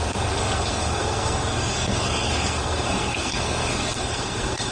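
A few light, sharp clicks of a metal screwdriver against the terminal screw and metal strap of an electrical outlet as a wire is worked under the screw. The loudest click comes near the end, over a low steady hum.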